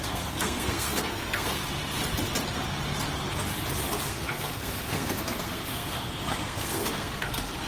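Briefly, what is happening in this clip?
Semi-automatic French power plug riveting machine (WL-880) running: many sharp clicks and clacks from its pneumatic cylinders and tooling over a steady machine din.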